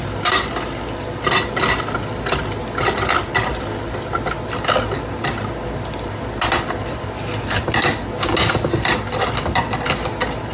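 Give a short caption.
Salted red onion slices being packed by hand into a glass mason jar: irregular soft knocks and clinks of onions and fingers against the glass.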